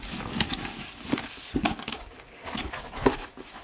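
Cardboard shipping box being handled: its flaps are pulled open and the contents reached into, giving a run of irregular rustles, scrapes and knocks, the sharpest about three seconds in.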